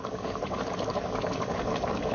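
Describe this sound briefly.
Pot of bamboo-shoot curry at a rolling boil, a steady bubbling and popping that gradually gets louder.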